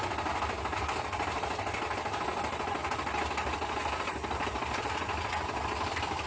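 Mine-train roller coaster running along its track, a steady loud rumble with a constant fine rattle from the wheels and cars.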